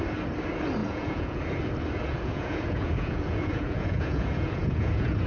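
Steady rolling and wind noise from a Huffy beach cruiser bicycle riding along a paved road, with wind buffeting the microphone in low gusts that grow stronger in the last couple of seconds.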